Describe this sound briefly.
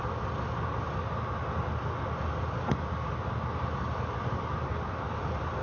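Diesel shunting locomotive's engine running steadily at low power, heard from beside its engine hood, with a steady low rumble and a constant mid-pitched drone.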